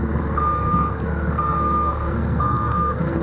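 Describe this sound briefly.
Case 85XT skid steer's four-cylinder diesel engine running at raised throttle.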